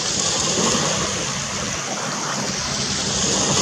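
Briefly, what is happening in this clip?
Steady outdoor wind and water noise with soft swells.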